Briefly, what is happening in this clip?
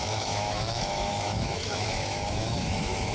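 Two-stroke backpack brush cutters running at high revs while cutting grass, a steady engine whine whose pitch wavers as the cutters load and unload.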